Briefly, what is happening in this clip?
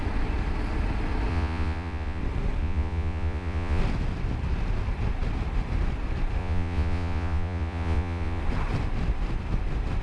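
Steady wind rush and road noise on the microphone of a Honda Africa Twin 1100 motorcycle being ridden, heavy in the low end and unbroken.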